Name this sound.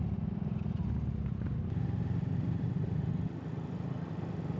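motorcycle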